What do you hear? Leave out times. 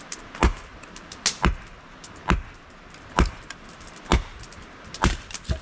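Hand saw cutting through wood with quick back-and-forth strokes, the blade ringing.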